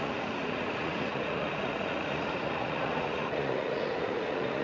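Radio-controlled model vehicle running, a steady, even mechanical noise with no breaks.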